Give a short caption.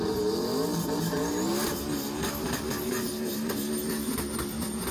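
Single-turbo Ford Mustang 5.0 V8 revving hard as it launches, its pitch wavering up and down with sharp crackles and a thin high whistle over the engine.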